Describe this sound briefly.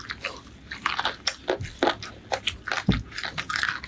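Close-miked eating sounds: wet chewing and lip smacks on a mouthful of spicy chicken curry and rice, a dense, irregular run of sticky clicks and smacks.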